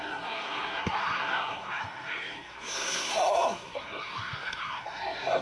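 Several voices of players and spectators shouting and calling across an outdoor Gaelic football pitch, overlapping and indistinct, with a brief hissing noise about halfway through.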